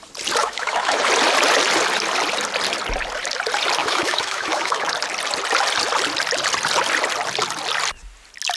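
Lake water gurgling and bubbling into a water canister held under the surface, as air escapes from it while it fills. It stops abruptly near the end.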